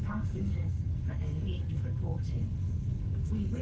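Steady low rumble of an Intercity UIC-Z passenger coach running on the rails, with people's voices talking over it.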